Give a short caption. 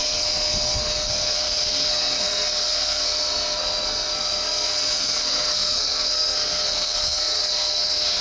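Pressure washer with a foam cannon spraying snow foam.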